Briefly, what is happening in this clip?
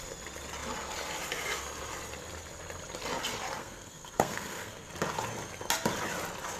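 A metal ladle stirring rice through boiling spiced water in a cooking pot. It scrapes repeatedly and clicks now and then against the pot over a steady bubbling hiss.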